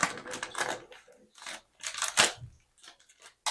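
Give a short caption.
Close-miked handling sounds from a sour gummy candy strip: about five short noisy bursts with quiet gaps between them.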